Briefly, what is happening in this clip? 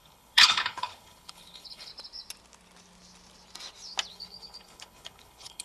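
Steel fork and knife cutting through a toasted sandwich on a wooden cutting board: crisp crunching of the crust with scattered clinks and taps of cutlery on the wood. There are a few sharp knocks as the uneven board wobbles on the table. Birds chirp faintly in the background.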